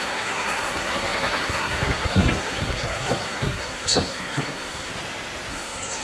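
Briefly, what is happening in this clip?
Distant A4 Pacific steam locomotive working toward the station, heard faintly under irregular gusts of wind buffeting the microphone, which are the loudest sounds; birds chirp now and then.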